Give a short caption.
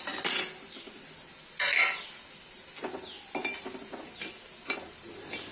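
A metal perforated slotted spoon (jhara) clanking against a metal kadai while jalebis fry in oil.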